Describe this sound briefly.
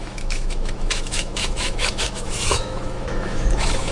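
A knife slicing kernels off an ear of fresh corn in repeated scraping strokes, with cut kernels dropping into a stainless steel bowl as quick small clicks.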